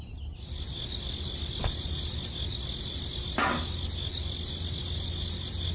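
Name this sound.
small motor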